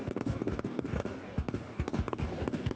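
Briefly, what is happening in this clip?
Aerial fireworks finale: shells bursting and crackling in a dense, unbroken barrage, bang after bang with no pause.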